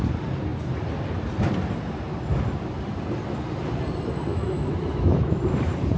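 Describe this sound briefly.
Hong Kong double-decker tram running along its street track, heard from on board: a steady low rumble and hum with a few short knocks, amid city traffic.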